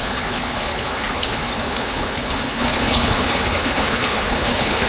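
Steady rain falling, an even hiss with scattered sharper drop ticks; it grows slightly louder about three seconds in.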